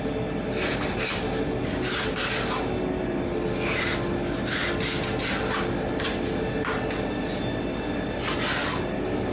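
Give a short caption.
Kitchen knife slicing raw peeled potatoes into fries on a cutting board: irregular crisp cuts and taps of the blade on the board, some single and some in quick runs, over a low steady hum.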